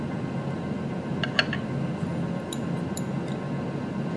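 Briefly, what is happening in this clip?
Steady low room hum with a few faint glass clinks as a small glass beaker is set down on a hot plate and handled.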